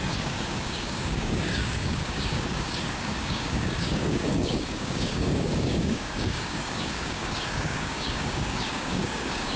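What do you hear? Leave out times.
Eurasian coot chicks peeping.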